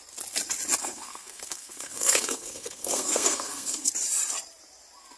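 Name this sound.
rustling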